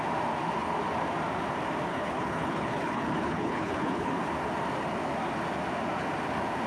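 SMRT C151 metro train running at steady speed, heard inside the carriage: a continuous rumble of wheels and running gear with the traction motors' whine held at one steady pitch.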